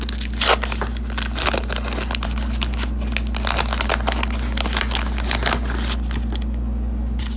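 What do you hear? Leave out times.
Paper wrapper of a 1991 Fleer basketball trading-card pack being torn open and crinkled by hand.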